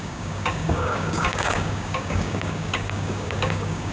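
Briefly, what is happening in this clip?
Two-weight Vienna pendulum wall clock ticking steadily, its escapement giving a run of light, even ticks. A few louder knocks break in where the case is handled.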